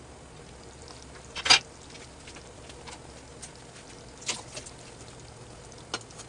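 Pot of thick fish curry simmering: a few short, sharp pops and clicks over a faint low steady hum. The loudest comes about two seconds in, then two close together in the middle and one more near the end.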